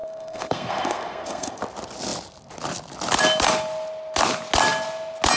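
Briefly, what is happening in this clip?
Beretta 92-series 9mm pistol firing about a dozen shots at steel plates, each hit answered by a long ringing ping.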